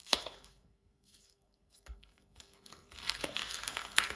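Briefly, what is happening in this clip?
Ice cubes being popped out of a flexible silicone ice tray, the tray crackling and creaking as it is bent, with sharp clicks as cubes break free and drop onto watermelon chunks.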